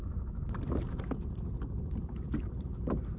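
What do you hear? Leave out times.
Water lapping against a plastic sit-on-top kayak's hull over a steady low rumble of wind on the microphone, with scattered light knocks and clicks.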